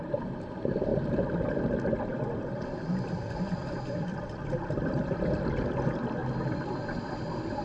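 Water bubbling and rushing as a steady noisy wash, stepping up in level about half a second in.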